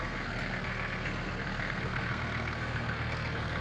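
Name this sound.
tractor engine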